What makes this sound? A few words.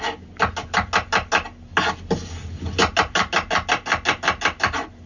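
knife chopping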